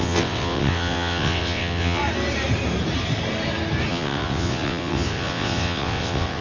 State Fairgrounds, Cottonwood Ave, Hutchinson, KS, USA - Walking the Midway Loop
Rides, games and carnival barkers, stationed northwest of the grandstand. Stereo mics (Audiotalaia-Primo ECM 172), recorded via Olympus LS-10.